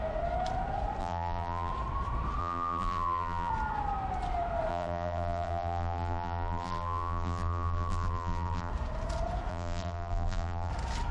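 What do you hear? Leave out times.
A siren wailing.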